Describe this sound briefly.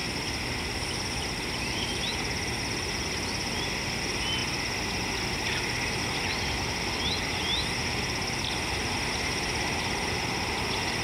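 Steady high-pitched insect chorus, the drone of crickets or similar insects, with short bird chirps scattered through it over a low background rumble.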